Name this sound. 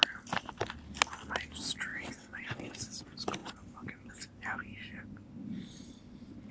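whispering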